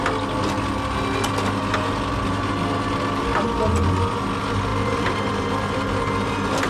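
Small motors and gear mechanisms of a nativity-scene display running steadily, with scattered light clicks.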